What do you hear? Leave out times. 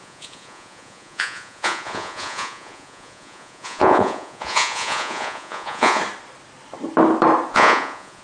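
Glass bowls and eggshells handled while eggs are cracked and separated: sharp knocks of shell and glass with scraping and rustling between them.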